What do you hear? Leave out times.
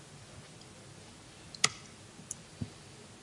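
Scattered clicks and light taps from someone working a computer.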